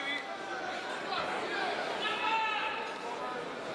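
Voices of the crowd in a large arena hall: overlapping chatter, with one raised voice calling out a couple of seconds in.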